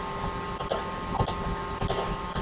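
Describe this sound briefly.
Computer mouse button clicks, sharp and irregular, often in quick pairs, as parts and labels are moved and placed in a schematic editor.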